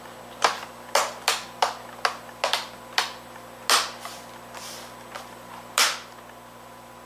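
Plastic snap clips of a Dell Studio 1555 keyboard bezel clicking into place as the trim is pressed down, about a dozen sharp clicks at uneven intervals. They come quickly at first and grow sparser, with the sharpest near the end. Each click is a clip seating, the sign that the bezel is locked down.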